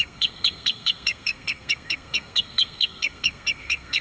I made this recording simultaneously with John, ca 50 meters from his mics. My mics were appointed east or north. I hoped that a wader we saw earlier, will come near mics. He did, but maybe too near :) In Johns recording the piping of the wader is not so loud.